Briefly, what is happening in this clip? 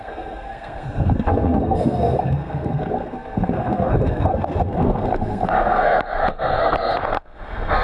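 Scuba divers' regulators heard underwater.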